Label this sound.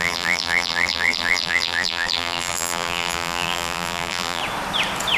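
bird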